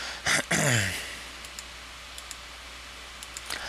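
A man's short sigh about half a second in, falling in pitch, followed by a few faint computer-mouse clicks.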